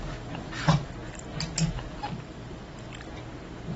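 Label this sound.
computer keyboard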